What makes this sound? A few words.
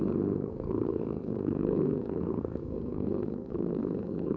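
cat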